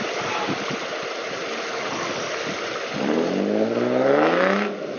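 Off-road 4x4's engine running with a rough, uneven rumble, then revving up in a smooth rising climb for about two seconds from about three seconds in, and cutting off suddenly near the end.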